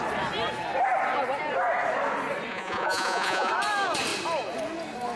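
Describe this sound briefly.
A dog barking repeatedly in short, pitched barks, over background chatter from people.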